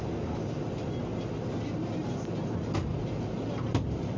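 Steady road and engine noise of a car on the move, with two sharp clicks about three and four seconds in.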